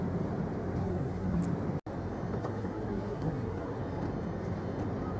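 Steady low drone of a car ferry's engines and deck machinery heard on the open deck, mixed with wind noise. It cuts out for an instant a little under halfway through, then carries on the same.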